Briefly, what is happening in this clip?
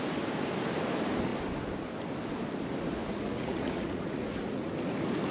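Shallow beach surf washing over sand, a steady rushing wash with no breaks.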